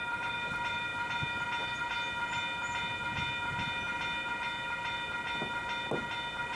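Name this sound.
crossing bell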